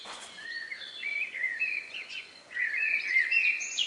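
Small birds singing in quick, chirping phrases, faint, over a low outdoor background hiss.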